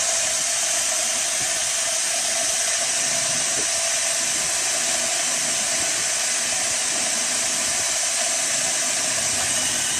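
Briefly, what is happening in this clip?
A 10 hp cattle feed grinder running steadily while grinding feed: an even rushing noise with a constant mid-pitched tone beneath it.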